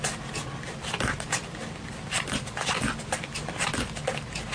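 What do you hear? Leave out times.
Playing cards being pushed off a deck one at a time and dropped onto a cloth card mat.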